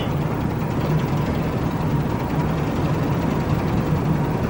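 Lifeboat's engine running with a steady low hum.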